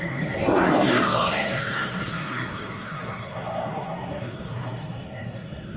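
A passing engine: a steady drone swells sharply about half a second in, then fades slowly.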